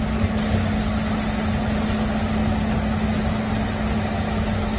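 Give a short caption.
Diesel engine of a Hitachi ZX210 amphibious excavator running steadily as the machine drives its pontoon tracks up a riverbank.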